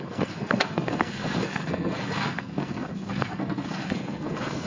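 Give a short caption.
Wind buffeting the microphone over choppy sea, with water splashing and slapping against a small boat's hull and a steady low hum underneath.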